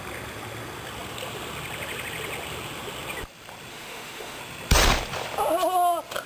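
A single gunshot about four and a half seconds in, sudden and loud with a short ringing tail, over a steady background hiss; a person's short cry follows right after.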